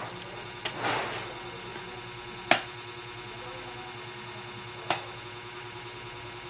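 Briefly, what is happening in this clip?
Clicks and knocks of laptop parts being handled during reassembly.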